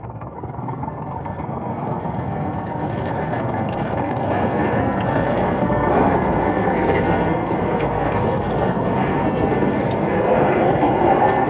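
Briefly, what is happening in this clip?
Scania R480 hooklift truck's six-cylinder diesel engine running as the truck drives.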